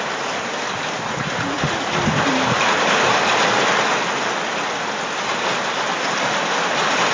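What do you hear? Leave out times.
Steady rain falling.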